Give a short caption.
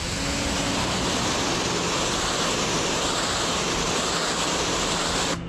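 Giraffe Tools Grandfalls electric pressure washer (up to 2200 PSI) blasting a concrete driveway through its orange 15° nozzle.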